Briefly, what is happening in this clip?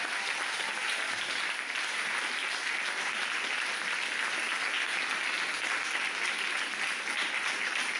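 Audience applauding steadily: a dense clatter of many hands clapping.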